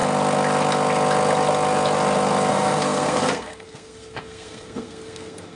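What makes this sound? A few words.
espresso machine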